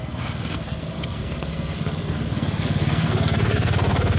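A motor vehicle's engine running with a fast, even low pulse, growing louder over the last two seconds as it comes closer.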